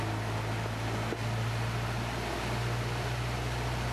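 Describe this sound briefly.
Cessna 172's piston engine and propeller running steadily at run-up power, about 1700 RPM for the pre-flight performance check, heard from inside the cabin as a loud, even drone.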